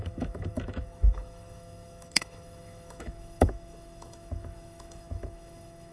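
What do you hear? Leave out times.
Computer keyboard keystrokes and clicks at an irregular pace, with a few louder taps standing out.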